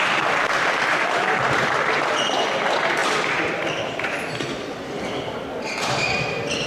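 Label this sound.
shoe squeak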